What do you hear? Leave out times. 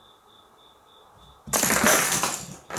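Cat pawing and scrabbling at a plastic toy ball in the gap beside a cabinet.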